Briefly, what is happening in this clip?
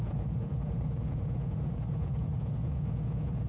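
Steady low rumble of engine and road noise inside a moving vehicle's cabin, with a faint steady hum.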